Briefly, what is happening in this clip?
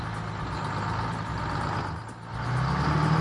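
Tractor engine running steadily.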